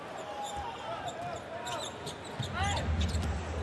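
A basketball being dribbled on a hardwood court, with arena crowd noise throughout. A low crowd rumble swells about two-thirds of the way in.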